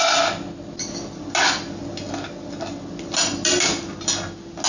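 Raw peanuts poured into a metal kadhai with a little oil, landing with a loud ringing clatter, followed by a metal spatula knocking and scraping against the pan several times as the peanuts are stirred to roast.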